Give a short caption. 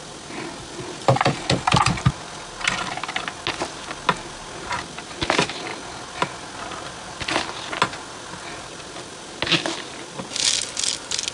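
Scattered light clicks and knocks of a utensil and food against a nonstick cooking pot while chicken and rice are layered into it.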